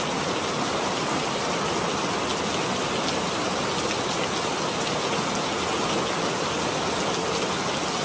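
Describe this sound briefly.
Steady rain falling, an even hiss with a few faint drop ticks scattered through it.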